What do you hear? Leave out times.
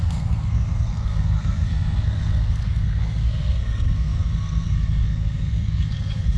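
Steady low rumble of wind buffeting the microphone.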